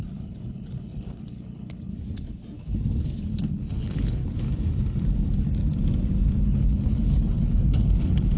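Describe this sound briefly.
Car driving, heard from inside the cabin: a steady low rumble of engine and road with tyre noise and small rattling clicks.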